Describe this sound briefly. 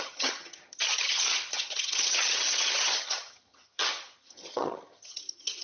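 Plastic handling noises: clicks and scrapes as a hard-drive tray is pulled from a two-bay NAS and handled.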